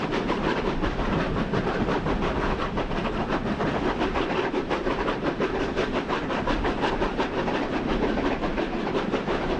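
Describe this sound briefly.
Two steam locomotives, 3016 and 3642, double-heading a passenger train up the grade, heard from a carriage window: continuous hard-working exhaust chuffing mixed with wheel and rail clatter.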